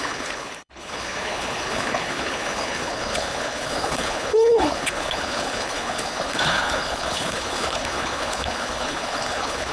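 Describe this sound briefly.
Steady hiss of running water under a faint, steady high whine, with a few small clicks.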